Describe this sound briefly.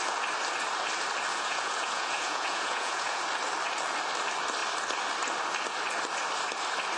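Applause from many people clapping at once, dense and steady at one level, long sustained.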